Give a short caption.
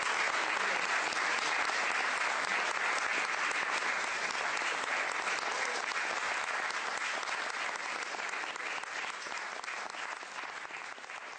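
Audience applauding after a classical guitar piece.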